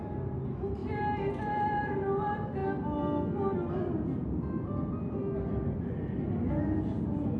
Cais da Ribeira, Porto, Portugal - Ribeira do Porto - Fado
Ribeira do Porto - Fado Mapa Sonoro do Rio Douro Douro River Sound Map
February 2014